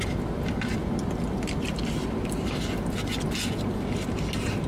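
Plastic spoon scraping and clicking against a foam cup while scooping peach cobbler, a series of short irregular clicks, over a steady low hum in a car cabin.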